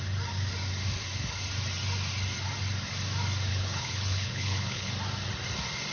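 A steady low mechanical hum of a motor or engine running, dipping briefly a couple of times, with a faint high chirp repeating about twice a second.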